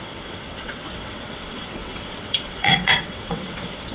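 A stemmed whisky tasting glass set down on a wooden barrel top. A small tick comes first, then two sharp knocks in quick succession about three seconds in, then a faint tick.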